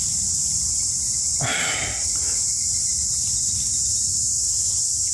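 Steady high-pitched shrill of insects in the surrounding field. Two brief louder noises break in, about one and a half seconds in and near the end.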